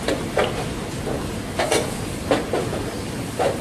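Irregular sharp clicks and knocks, some in quick pairs, from wooden chess pieces being set down and chess-clock buttons being pressed at nearby boards.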